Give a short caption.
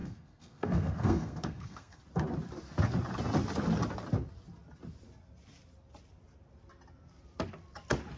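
Hollow plastic storage-shed panels being dragged, stacked and knocked against each other.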